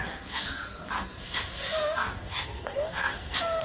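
Pen writing on notebook paper: a run of soft scratching strokes, with a few brief faint squeaks about halfway through and again near the end.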